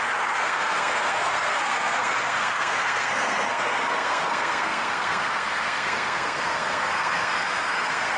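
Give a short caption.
Diesel-electric 81 class locomotive running as it approaches at the head of a cement train, a steady engine and rail noise.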